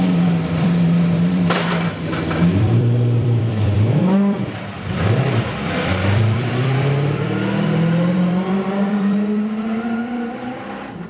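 Holden Commodore V8 Supercar's race V8 engine blipping its throttle several times while stationary, then pulling away with a long rising pitch that fades. The sound cuts off suddenly near the end.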